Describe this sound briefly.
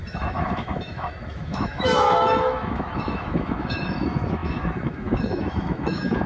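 Illinois Central 3108 diesel locomotive pulling a short freight train slowly toward the listener, its engine running and its wheels clicking over jointed rail, with horn sounding.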